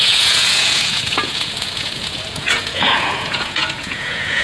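Rice-flour batter for pani pitha sizzling in hot oil in a tawa. The hiss is strongest at first and then settles, with a few light clicks.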